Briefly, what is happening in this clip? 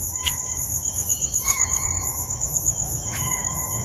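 Chital (spotted deer) alarm calls.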